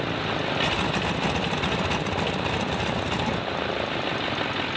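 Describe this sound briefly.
Stinson L-1's Lycoming R-680 nine-cylinder radial engine running steadily with its propeller turning, during a test run with the magneto outputs crossed between the two distributors to trace a dead ignition side.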